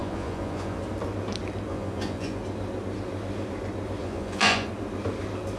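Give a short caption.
Sharp plastic knocks and clatters as peeled orange pieces are dropped into the clear feed chute of a cold press slow juicer and its top is handled.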